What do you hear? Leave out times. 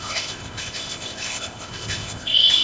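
Fingers rubbing crushed naphthalene mothballs against the fine mesh of a stainless steel strainer, a continuous scratchy rasping as the crystals are pushed through into powder.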